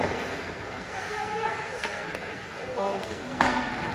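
Ice hockey game heard from the stands: indistinct voices over steady rink noise, with a small knock just after the start and a sharp crack of play about three and a half seconds in, the loudest sound.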